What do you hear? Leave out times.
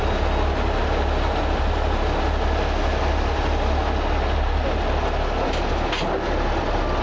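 Diesel engine of a heavy rotator tow truck idling steadily, a deep even rumble, with a few light clicks.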